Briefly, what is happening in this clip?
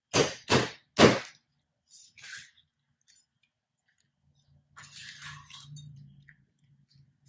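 Close-up biting and chewing of crispy Korean fried chicken in a sweet soy garlic glaze, its potato-flour coating crunching loudly.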